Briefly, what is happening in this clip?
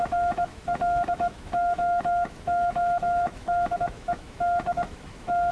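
Morse code (CW) sent by hand on a straight key at about 18 words per minute: a single steady mid-pitched tone keyed on and off in dots and dashes, over a faint hiss. It spells out a contact's signal report and location.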